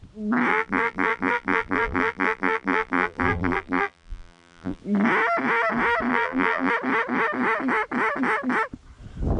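Fast run of duck quacks, about seven or eight a second, in two long strings with a pause of about a second between them.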